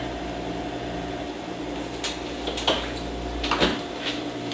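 A few faint knocks and clicks from someone searching through kitchen cupboards, over a steady low hum in the room.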